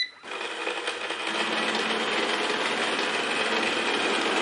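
Eufy RoboVac 30C robot vacuum giving a short beep as it starts, then running, its motors building up over the first second and a half into a loud, steady noise. Over the running noise is an awful clicking, ratcheting sound from one side brush motor, which the owner puts down to gear teeth that have likely broken off or worn down.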